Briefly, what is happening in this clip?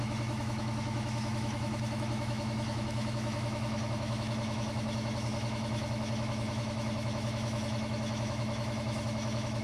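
A machine running steadily with a constant, unchanging hum.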